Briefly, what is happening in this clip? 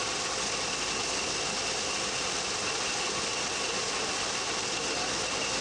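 Belt-driven threshing machine running steadily while threshing grain: a loud, even mechanical din with a steady high whine running through it.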